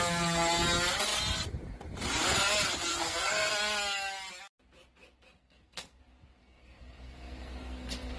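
Cordless oscillating multi-tool running with a steady high whine as it cuts through a subfloor, stopping about one and a half seconds in. It runs again briefly and its pitch falls as it winds down near the middle. A few clicks follow, then a faint low hum builds toward the end.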